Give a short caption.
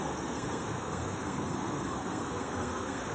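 A rain-swollen mountain creek rushing over rocks and small cascades: a steady, unbroken wash of whitewater.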